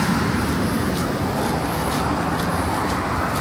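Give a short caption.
Steady outdoor city background noise, mostly a low, even rumble of road traffic, with a few faint ticks.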